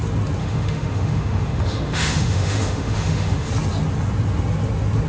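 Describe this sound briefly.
Restaurant gas wok burner running with a steady low rush under a wok of boiling liquid.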